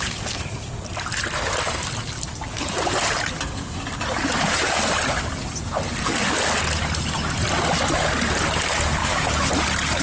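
Shallow, muddy water splashing and sloshing as a fishing net is dragged through a narrow ditch by people wading in it, swelling and fading in uneven surges every second or two.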